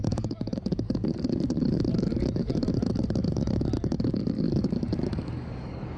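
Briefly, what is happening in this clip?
Faulty, distorted recording from a camera microphone on a moving scooter.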